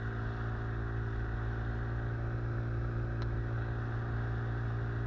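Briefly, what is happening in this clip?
Outboard motor of a small river boat running at a steady speed, its pitch holding even throughout.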